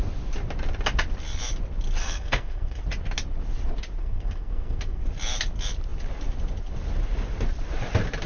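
Irregular mechanical creaking and clicking over a steady low rumble, with short sharp scrapes scattered through and a longer, denser stretch near the end.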